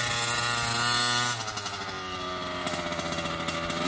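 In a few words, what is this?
dirt bike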